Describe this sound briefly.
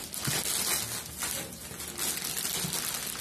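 Plastic courier mailer bag crinkling and tearing as it is ripped open and pulled apart by hand, in irregular crackly rustles.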